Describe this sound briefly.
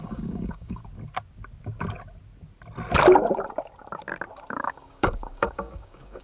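Seawater sloshing and splashing around an underwater camera at the surface, with scattered sharp clicks and knocks.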